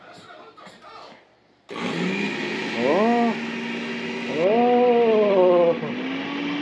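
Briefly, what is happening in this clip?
New Midea countertop blender switched on with its jar empty.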